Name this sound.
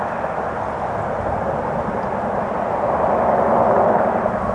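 road traffic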